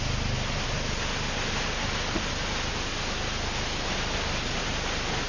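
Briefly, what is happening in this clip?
Steady rush of a small waterfall tumbling over rocks, an even, loud noise.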